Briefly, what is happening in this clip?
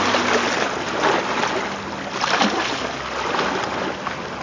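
Sea water washing and splashing over rocks at the tideline, swelling and easing in irregular surges, with trickling water between them.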